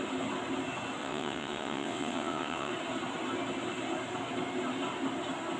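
Steady mechanical noise, an even rumble with a low hum.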